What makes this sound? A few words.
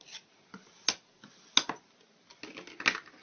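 card scraping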